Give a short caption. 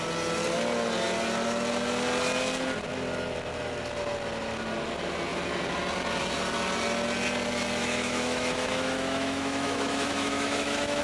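Spec E30 BMW race car's inline-six engine heard inside the stripped cabin, running hard under racing load. The revs climb and fall over and over.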